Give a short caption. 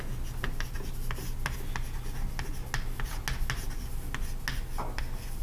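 Chalk writing on a blackboard: an irregular run of sharp taps and short scratches as the chalk strikes and drags across the slate, over a steady low hum.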